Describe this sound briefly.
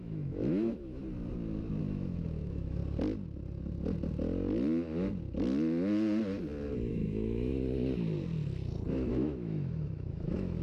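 Dirt bike engine revving up and down over and over as it is ridden, with rattles and knocks from the bike.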